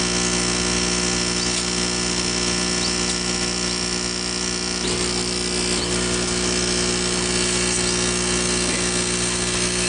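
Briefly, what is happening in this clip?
Small electric pump running with a steady buzzing hum.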